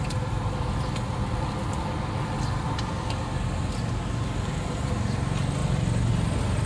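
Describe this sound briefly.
Steady low rumble of a motor vehicle engine running nearby.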